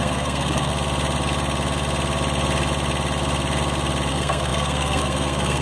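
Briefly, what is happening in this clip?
Kubota B7000 compact tractor's diesel engine idling steadily.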